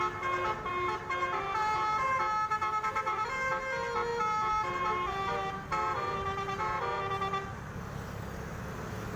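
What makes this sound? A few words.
bus horn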